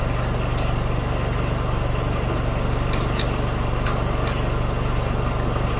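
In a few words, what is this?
wrench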